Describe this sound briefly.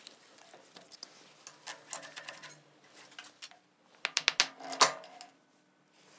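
Metal parts of an old Soviet drill press clanking and clinking as they are handled and taken apart: irregular knocks and rattles, some sharp and loud.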